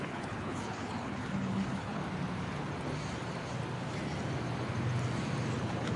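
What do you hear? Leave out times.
Motor vehicle passing.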